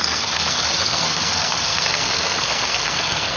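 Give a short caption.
Model class 47 diesel locomotive hauling coaches along a garden railway: its electric motor and wheels running on the track, swelling as the train nears and fading as it moves away.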